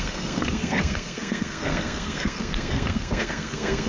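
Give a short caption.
Mountain bike descending a rough dirt singletrack: tyres rolling over dirt and rocks, with frequent knocks and rattles from the bike over bumps.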